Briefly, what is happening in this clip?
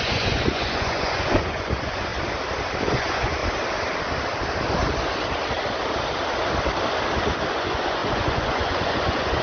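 Waterfall: a dense, steady rush of falling water, with an uneven low rumble underneath.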